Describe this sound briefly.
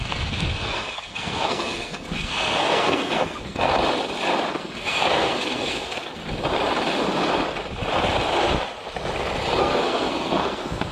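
Skis scraping and carving on packed snow in a series of turns.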